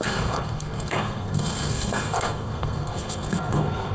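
A hand rubbing and mixing flour with curd and oil in a stainless steel bowl: a faint, soft scraping with scattered light ticks against the bowl.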